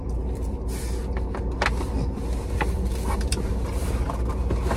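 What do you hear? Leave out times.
Steady low hum inside a parked car's cabin, from the idling engine or the climate fan. Scattered faint clicks and smacks of chewing sit over it.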